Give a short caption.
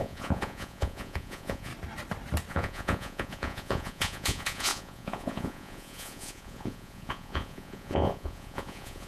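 Hands and a wooden rolling pin working bread dough on a wooden cutting board: scattered soft taps and knocks, with a few louder thumps now and then.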